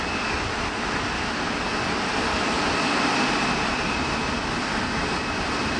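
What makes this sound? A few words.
jet engine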